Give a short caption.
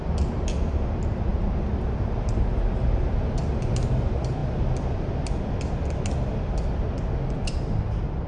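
Balisong (butterfly knife) being flipped by hand: irregular runs of sharp metallic clicks and clacks as the handles swing and knock together, over a steady low rumble.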